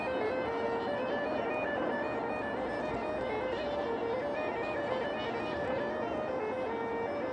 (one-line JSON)
{"title": "North Dock, Dublin, Ireland - A bag pipe on my pocket", "date": "2014-03-17 16:51:00", "description": "A bagpipe player makes a pleasant pad that spruce up the Samuel Beckett bridge's soundscape a couple of hours after Saint Patrick's parade.\nOther points of this soundwalk can be found on", "latitude": "53.35", "longitude": "-6.25", "altitude": "6", "timezone": "Europe/Dublin"}